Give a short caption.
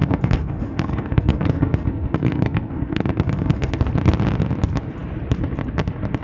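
Fireworks display.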